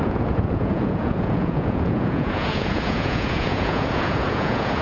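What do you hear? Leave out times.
Steady wind rushing over a hand-held camera's microphone during a tandem parachute descent under open canopy.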